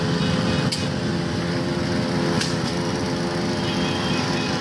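A pack of small motorcycles running together at low speed, many engines droning at once on overlapping pitches, with a few sharp clicks.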